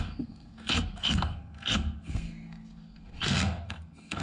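Hand ratchet clicking in short rasping bursts, about five back-swings spread unevenly over a few seconds, as cylinder-head bracket bolts are gently snugged down.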